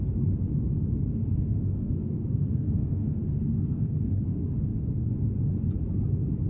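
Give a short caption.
Cabin noise of an Airbus A350-1000 airliner in flight, heard from a window seat over the wing: a steady, even low rumble of its Rolls-Royce Trent XWB engines and the airflow.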